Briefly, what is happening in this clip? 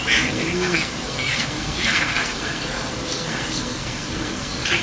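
Eurasian magpies giving harsh, rattling chatter calls in three bursts as they fight at their nest, with a couple of short whistled notes mixed in.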